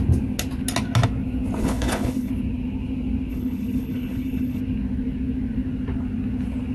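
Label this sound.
sewing machine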